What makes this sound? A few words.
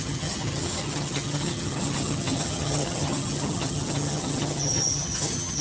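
train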